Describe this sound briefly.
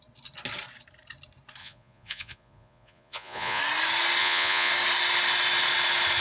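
A few light clicks and taps.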